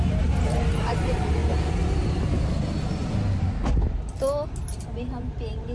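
Low, steady rumble of a moving car heard from inside the cabin, with a single sharp thump about three and a half seconds in.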